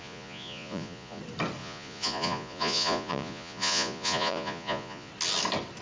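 Ratchet spanner clicking in short bursts of strokes from about one and a half seconds in, winding off a nut that is stiff with muck on its thread.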